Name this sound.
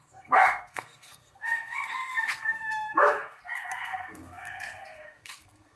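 rooster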